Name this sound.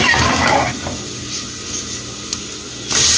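frying food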